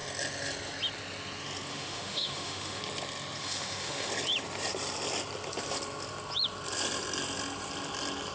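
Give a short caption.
EcoFlow Blade robotic lawn mower running steadily as it mows grass, a mechanical hum of its electric motors. Five short high chirps are spread through it.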